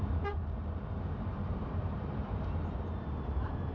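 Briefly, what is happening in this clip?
Steady low engine and road rumble heard from inside a moving vehicle at speed.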